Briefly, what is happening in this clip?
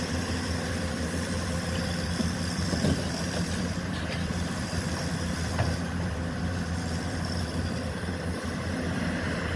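Diesel engines of a Komatsu PC200 excavator and a dump truck running steadily as the excavator digs and loads soil.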